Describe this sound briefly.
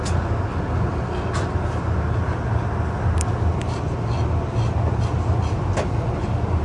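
Running noise inside a Tobu N100 series Spacia X electric limited express train: a steady low rumble, with a few faint clicks here and there.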